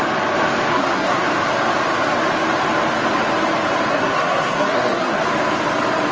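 Steady rushing whir in a chassis dyno cell: the big cooling fan blowing at the car, with the Porsche 718 Boxster S sitting on the rollers at low running and not being revved. Faint tones in the whir sag slightly lower over the seconds.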